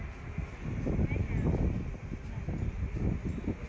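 Wind buffeting a phone microphone outdoors, an uneven low rumble, with faint voices of people nearby in the middle.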